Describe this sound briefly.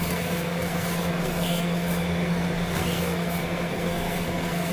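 Hands rubbing and crumbling loose baking soda powder: a soft, continuous rustling with small faint ticks, over a steady low hum.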